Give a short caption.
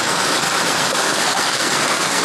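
Floodwater rushing and splashing steadily as it is churned through on a flooded street.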